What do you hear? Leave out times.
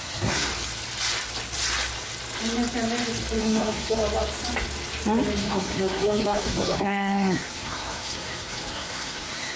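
Diced mutton frying in sheep's tail fat in a wide steel pan: a steady sizzle.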